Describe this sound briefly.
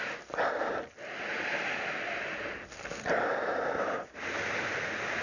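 A man sniffing an old leather-bound book held against his nose: several long, deep breaths drawn through the nose, with short breaks between them.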